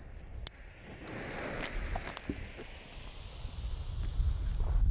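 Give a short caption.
Two WECO cubic cannon-cracker firecrackers going off.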